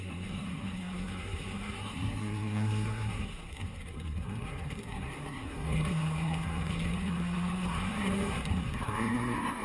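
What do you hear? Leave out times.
Nissan 240SX (S13) drift car's engine revving hard.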